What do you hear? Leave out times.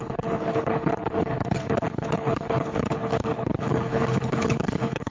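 Inside a moving passenger coach: steady engine and road drone with a held humming tone and frequent small rattles.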